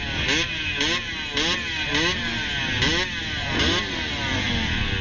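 Honda CRF250F dirt bike engine revving up and dropping back again and again, about twice a second, with a short rush of noise on each rise.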